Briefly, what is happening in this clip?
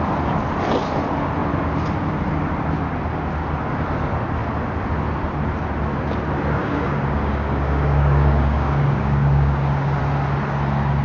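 Honda Goldwing GL1500's flat-six engine idling steadily.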